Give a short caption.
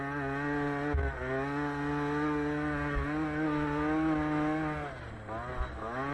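Motocross bike engine heard from onboard, revving up and dropping off again and again as the throttle opens and closes.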